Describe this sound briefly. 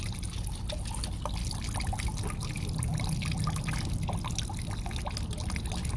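Water running into a plastic dog water bowl, bubbling and splashing steadily with a fine patter of drips.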